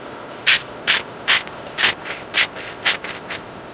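Hand-twisted pepper grinder cracking peppercorns: a row of short, dry crunches, about two a second, starting a little under a second in.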